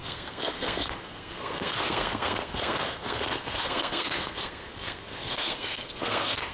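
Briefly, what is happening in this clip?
Irregular rustling and scuffing of fabric and paper as a young baby wiggles and kicks on a towel in a bassinet, in quick uneven bursts.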